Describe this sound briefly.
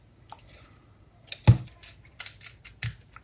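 Irregular small clicks and taps of hands handling an Aiwa HS-PL777 cassette walkman's tape mechanism and circuit board.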